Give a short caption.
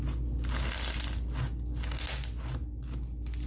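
Floam slime packed with small foam beads being squeezed, pressed and stretched by hand.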